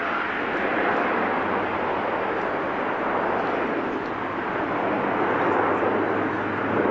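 Airbus A400M's four TP400-D6 turboprop engines with eight-bladed propellers, heard in flight: a steady rushing drone over a low, even propeller hum, growing a little louder near the end.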